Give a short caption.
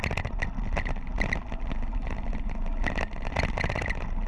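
Wind rushing over the microphone of a mountain bike riding fast downhill on a rough mountain road, with the bike rattling and knocking over rocks and bumps throughout.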